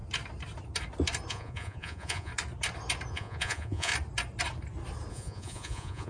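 Ratchet wrench clicking in short, irregular runs of a few clicks a second as a 15 mm alternator mounting bolt is loosened and backed out.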